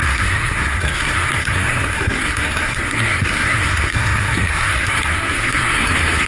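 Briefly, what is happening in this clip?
Skis running and scraping over groomed snow during a downhill run, mixed with wind rushing over the GoPro's microphone. It is a steady hiss with a low rumble and scattered small clicks and ticks.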